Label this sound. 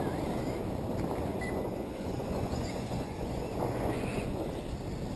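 RC car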